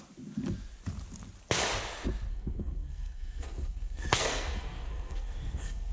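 Two sharp reports from a 300 PRC rifle, the first about two seconds in and the second about two and a half seconds later, each with a short fading tail. Low wind rumble on the microphone runs under them.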